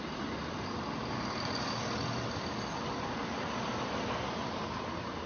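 East Midlands Railway Class 170 Turbostar diesel multiple unit passing close by at low speed over a level crossing: its underfloor diesel engines and wheels on the rails make a loud, steady noise.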